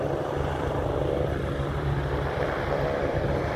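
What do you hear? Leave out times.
Steady low engine drone under an even rushing noise, holding level throughout.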